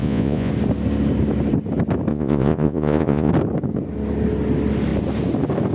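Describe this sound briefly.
Speedboat's outboard motor running at speed under a steady rush of wind buffeting the microphone.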